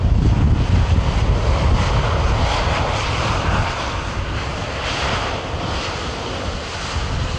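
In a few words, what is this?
jet engine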